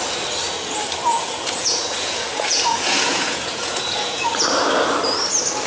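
Outdoor forest ambience: birds giving short chirps repeated about every second and a half, with a few higher whistled notes, over a steady background hiss. Brief rustles in dry leaf litter come about three and five seconds in.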